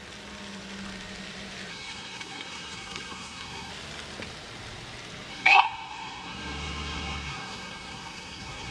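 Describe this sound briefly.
Police patrol car siren.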